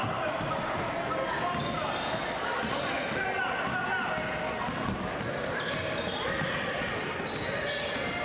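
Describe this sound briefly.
Basketball game in a gym: the ball dribbling and bouncing on the hardwood court, with short high sneaker squeaks, under steady voices of players and spectators, echoing in the large hall.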